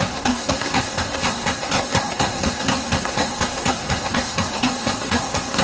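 Live-steam 4.5-inch scale Plastow Burrell model Showman's engine running under steam, giving a steady, rapid beat of about five strokes a second.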